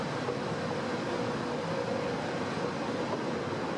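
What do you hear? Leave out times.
TGV Euroduplex double-deck high-speed train passing close by: a steady loud rush of wheels and cars on the rails.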